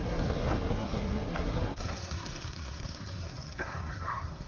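Rumble of wind and road noise from a bicycle being ridden. About two seconds in it changes suddenly to a quieter, hissy outdoor ambience, with a brief higher-pitched sound near the end.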